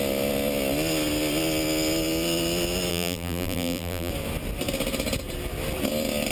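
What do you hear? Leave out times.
Husqvarna WRE 125's two-stroke single-cylinder engine, fitted with a Giannelli exhaust, riding hard on a dirt track. The revs climb and fall back again and again as it accelerates and shifts up through the gears, with wind on the helmet-mounted microphone.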